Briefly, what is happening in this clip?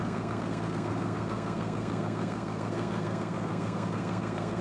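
Band sawmill running with a steady, unchanging engine-like drone.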